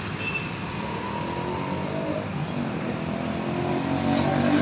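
A motor vehicle engine approaching along the road, growing louder toward the end, over a steady outdoor background hum.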